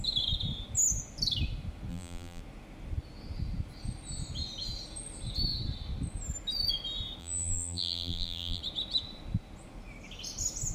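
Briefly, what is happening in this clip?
Small birds chirping and calling again and again: short high chirps and quick downward-sweeping calls, over a low rumble.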